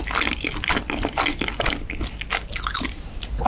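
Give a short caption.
Close-miked eating: biting into and chewing a soft black sesame cream doughnut, with many small wet mouth clicks and smacks.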